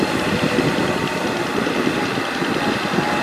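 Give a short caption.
Kubota M6040SU tractor's diesel engine running steadily under load while it pulls a cultivator through wet mud.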